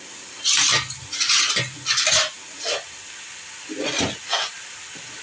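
A flat metal spatula scraping and stirring peanuts and onions frying in oil in a kadai, in about five or six short strokes, with a light sizzle between them.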